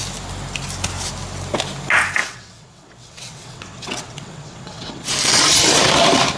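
A stainless steel bowl full of sliced bamboo shoots dragged across a wooden tabletop: a rough scraping rush about five seconds in that lasts about a second and a half. A few light knocks come before it.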